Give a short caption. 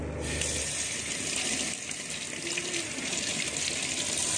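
Water running from a single-lever chrome mixer tap into a stainless steel sink.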